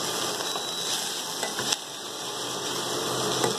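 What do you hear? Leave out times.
Onions, capsicum and prawns frying in a steel kadai on an induction cooktop: a steady sizzle with the cooktop's faint electrical hum underneath, and a few sharp clinks of a spatula on the pan.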